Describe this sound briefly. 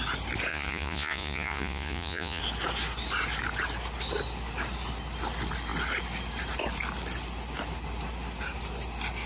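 French bulldog puppies at play, giving a dozen or so short, sharp puppy vocalizations scattered through.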